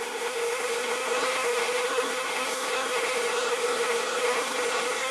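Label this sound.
power tool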